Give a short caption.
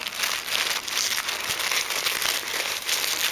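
Packaging crinkling and rustling as it is handled, a continuous run of small crackles.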